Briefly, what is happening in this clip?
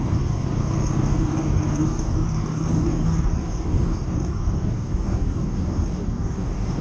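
Motorcycle running at a steady pace while being ridden, its engine note mixed with heavy low rumble from wind on the microphone.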